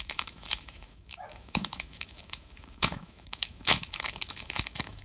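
Foil wrapper of a Pokémon Sun & Moon Burning Shadows booster pack being torn open by hand: irregular crinkling and ripping. The sharpest crackle comes about four seconds in.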